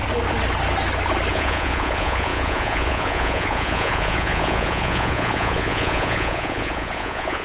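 Shallow forest stream flowing and trickling steadily, a continuous rush of water that drops a little in level near the end.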